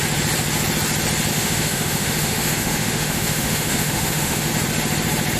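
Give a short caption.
Band sawmill running and sawing lengthwise through a teak log: a steady mechanical drone with the hiss of the band blade in the wood.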